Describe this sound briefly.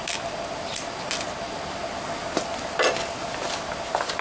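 Short, sharp metal-on-metal scrapes at irregular intervals: a steel knife struck along a ferro rod to throw sparks onto fatwood scrapings, which catch and burn.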